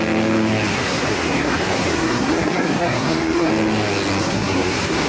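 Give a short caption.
A pack of underbone racing motorcycles, small single-cylinder engines, revving hard as they pass. Several engine notes overlap, each climbing in pitch and dropping back again and again as the riders shift and brake for the bends.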